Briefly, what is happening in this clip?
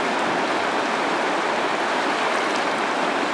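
Fast-flowing stream water rushing steadily, an even unbroken rush.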